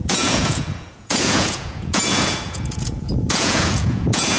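Black-powder rifle fired in quick succession, about five shots roughly a second apart, each with a long echoing tail and steel targets clanging.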